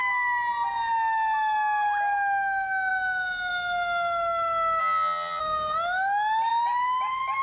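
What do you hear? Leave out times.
Fire truck sirens at a parade.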